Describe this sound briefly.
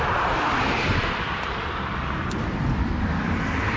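Traffic passing at speed on a wet motorway.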